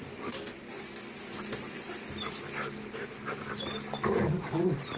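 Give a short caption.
A Rottweiler puppy and a Belgian Malinois play-fighting: dog breathing and scuffling.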